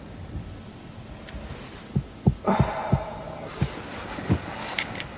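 A few soft, low, irregular thumps of someone shifting on a sofa, with a breathy exhale about two and a half seconds in, over quiet room tone.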